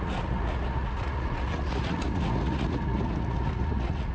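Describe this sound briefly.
Wind rushing over the microphone of a road bicycle being ridden, a steady low rumble.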